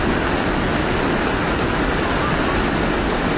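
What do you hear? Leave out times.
Flash-flood torrent of muddy water rushing in a steady, dense roar of water noise.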